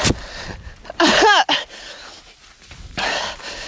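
A mountain-bike crash: a sudden thump and clatter as the rider and bike go down into young pine trees, then a short pained cry whose pitch drops, about a second in, and a rustle near the end.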